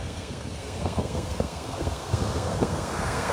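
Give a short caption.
Baltic Sea surf breaking on a sandy beach and its foam washing up the sand.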